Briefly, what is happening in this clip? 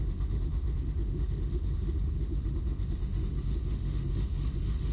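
Dodge Dakota R/T's 5.9L Magnum V8, fitted with aftermarket heads and cam, idling steadily on a freshly revised tune. The engine is not yet up to operating temperature.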